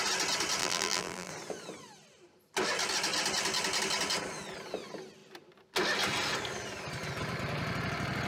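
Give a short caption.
Wood-Mizer LT15 Go sawmill's gasoline engine being restarted after running out of fuel.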